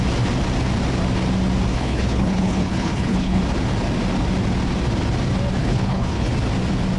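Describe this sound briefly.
A KAI diesel locomotive's engine drones steadily as the locomotive and its stainless-steel passenger carriages roll slowly past along the platform on arrival.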